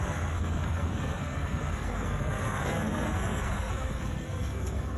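Small sea waves washing up onto a sandy beach, a steady rushing that swells about three seconds in, over a low rumble.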